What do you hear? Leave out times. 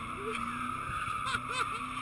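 Rear tyres of a supercharged 5.4-litre V8 Ford F-150 Harley-Davidson pickup squealing continuously as it drifts in circles, with the engine revving underneath.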